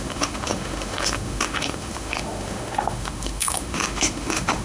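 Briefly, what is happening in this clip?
A person chewing a mouthful of sushi roll, with a steady run of irregular small clicks and smacks of the mouth.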